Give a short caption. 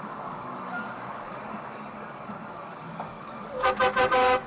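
Road noise from a car driving on a wet road.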